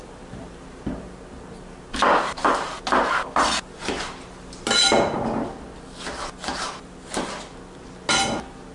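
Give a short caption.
Kitchen knife chopping apples on a wooden cutting board: irregular knocks of the blade striking the board, with a few brief ringing clinks among them.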